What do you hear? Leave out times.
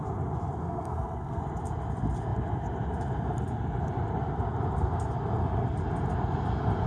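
Ryanair Boeing 737-800's twin CFM56 jet engines on landing approach, the roar growing louder as it nears.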